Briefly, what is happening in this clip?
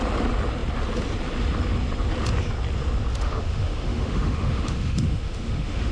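Wind rumbling on the microphone of a helmet or chest camera while an electric mountain bike rides a rough trail, with many sharp ticks and rattles of tyres and bike over stones.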